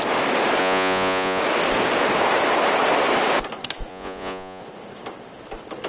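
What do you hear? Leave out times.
Steady rushing noise of storm-driven floodwater.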